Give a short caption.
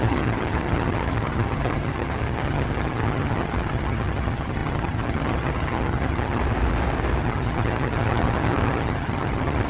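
Steady rain falling, an even hiss of rain on surfaces with no breaks.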